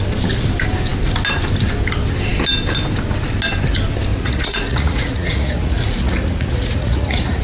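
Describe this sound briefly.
Close-up eating sounds of boiled instant noodles in broth.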